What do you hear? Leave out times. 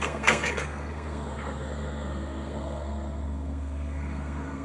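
XCMG mini excavator's diesel engine running steadily under hydraulic load while digging. Over it come repeated sharp cracks and crunches as the bucket breaks through wood and brush.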